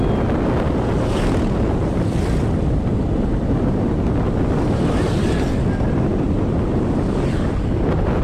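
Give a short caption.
Heavy wind noise buffeting the microphone of a moving vehicle, a loud steady rush with several brief gusts, the vehicle's running mixed in underneath.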